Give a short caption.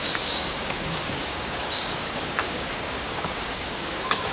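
Steady high-pitched drone of a tropical forest insect chorus.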